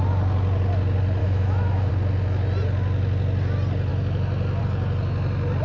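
A steady, low engine drone running evenly, with faint voices in the background.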